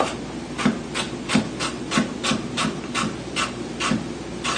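Chef's knife dicing carrots on a wooden cutting board: about a dozen crisp knocks of the blade on the board, roughly three a second, stopping shortly before the end.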